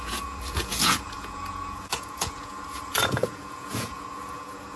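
Several sharp clicks and knocks of stone and hand tools during stone wall building, the loudest about three seconds in, over a faint steady hum.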